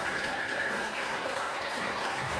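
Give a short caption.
Basketball bouncing on a hardwood gym floor during play, under the steady chatter of many spectators' voices in a large gym.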